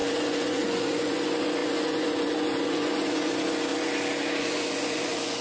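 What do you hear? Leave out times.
Electric mini rice mill running under load and milling rice: a loud, steady whirr with an even hum underneath.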